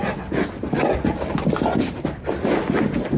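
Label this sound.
dog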